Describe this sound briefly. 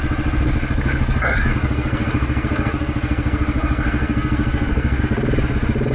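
Yamaha Grizzly ATV engine running steadily at idle.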